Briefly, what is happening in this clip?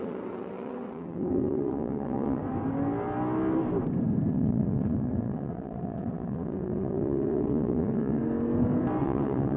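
Audi R8's V10 engine.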